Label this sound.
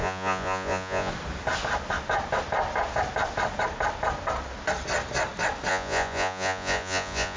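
pencil drawing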